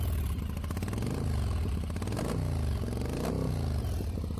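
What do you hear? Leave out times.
1996 Yamaha Virago 750's air-cooled V-twin engine running shortly after a cold start.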